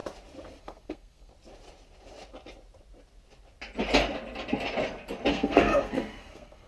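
Metal clanking and rattling from an engine hoist and the cast-iron engine hanging on its chain as the loaded hoist is shifted. Faint clicks at first, louder knocking about four seconds in, then a louder continuous clatter near the end as the hoist rolls over gravel.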